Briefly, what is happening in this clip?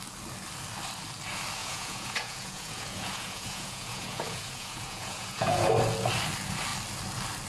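Egg and long-bean omelette frying in oil in a stainless steel pan.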